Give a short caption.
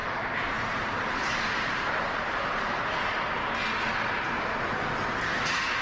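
Ice hockey rink ambience during a game: a steady wash of noise with a few faint scattered clicks and knocks.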